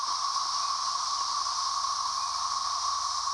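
Dense chorus of periodical cicadas: an awful, steady drone held on one pitch, with a higher hiss above it, fading in at the very start.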